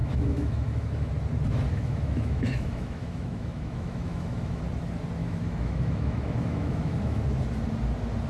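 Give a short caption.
Cabin noise of a city bus driving along a street.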